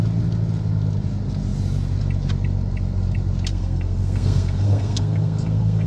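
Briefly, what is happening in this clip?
Renault Laguna heard from inside the cabin, its engine and tyres giving a steady low rumble while driving slowly.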